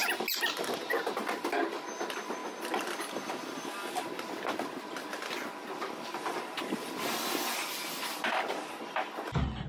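PVC pipe and fittings being handled: irregular plastic knocks, taps and scrapes, with a few short squeaks near the start.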